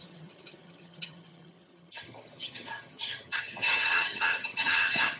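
Steel parts of a homemade hole saw guide clinking and rattling as they are handled, a few light clicks at first, then a run of louder, ringing metal clinks in the second half that stops suddenly.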